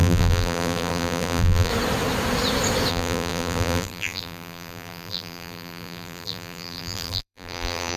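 Honeybees buzzing in a steady drone around their hives, with a low rumble near the start. About four seconds in it drops to a quieter stretch with faint, short bird chirps.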